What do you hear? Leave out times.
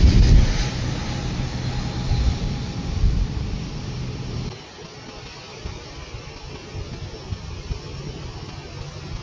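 ATR 72-600 turboprop flying past on landing.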